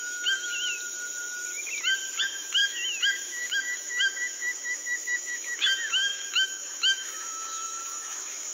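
Forest ambience: a steady high insect drone with many short rising bird chirps, several a second through the middle, and a few long held whistled tones.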